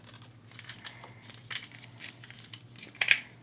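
Small metal clicks and rattles of a dimple key and the metal head of a cable bike lock being handled, with a louder clatter about three seconds in. A faint steady low hum runs underneath.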